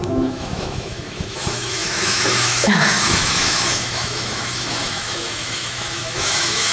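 Cubed potatoes frying in a hot pan on a gas stove, with a sizzling hiss that swells about one and a half seconds in and again near the end. A brief sharp sound comes about three seconds in as the potatoes are moved with a spatula.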